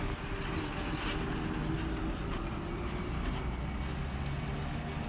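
A large passenger bus driving past on a gravel road, its engine running steadily over the noise of the tyres on the dirt, with other road traffic in the background.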